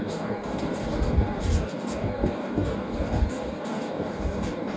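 Red felt-tip marker scratching on paper in short repeated strokes as hatching lines and handwriting are drawn, over a steady low background rumble.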